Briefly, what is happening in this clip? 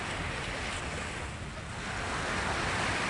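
Sea surf breaking and washing up a sand beach.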